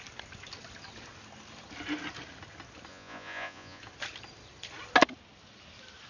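Fish being rinsed by hand in a steel plate under a hand pump's trickle of water: light splashing with small clinks of the plate. One loud sharp knock comes just before five seconds in.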